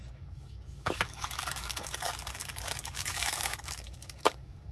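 Burlap drawstring pouch rustling and scratching as it is opened and handled, a dry crinkly noise full of small ticks, followed by one sharp click near the end.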